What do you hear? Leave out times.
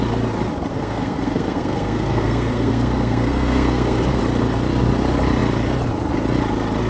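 Hero Xpulse 200's single-cylinder four-stroke engine running at low revs as the bike is ridden off-road.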